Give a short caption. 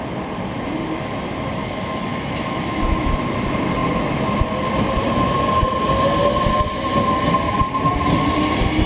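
A subway train pulling away and picking up speed, its electric traction motors whining in several tones that climb steadily in pitch over the rumble of the running gear.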